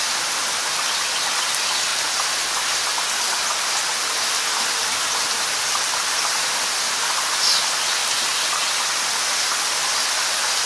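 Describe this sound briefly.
Steady rain falling, an even hiss.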